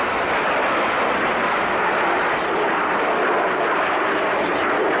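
Steady jet engine noise from a formation of aerobatic display jets flying past.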